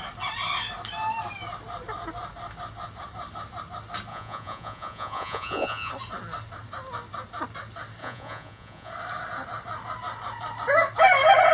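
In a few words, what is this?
chickens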